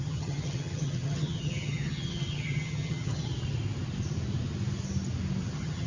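A steady low rumble like a vehicle engine running. A few faint, high, falling squeals come about one to three seconds in.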